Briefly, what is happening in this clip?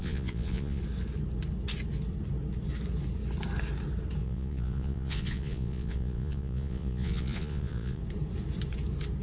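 Playing cards and small game pieces handled on a tabletop: scattered light clicks, taps and card slides over a steady low hum.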